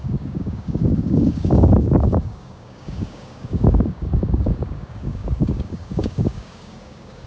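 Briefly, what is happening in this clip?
Wind buffeting the microphone in irregular low rumbling gusts, with a few quieter gaps.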